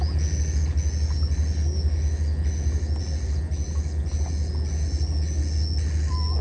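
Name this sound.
chirping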